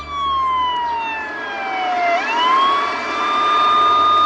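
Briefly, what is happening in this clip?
Ambulance siren wailing.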